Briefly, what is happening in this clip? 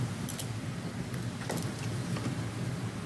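Sharp plastic and metal clicks and clacks of hoses and fittings being handled in a car's engine bay while a vacuum line is reconnected, with the engine off.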